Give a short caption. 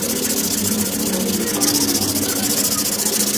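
Sandpaper rubbed back and forth by hand over steel lasting pincers.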